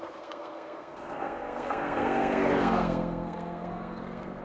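Electric bike coasting downhill on a gravel road: tyre and wind noise with a hum that swells about two seconds in and fades away a second later.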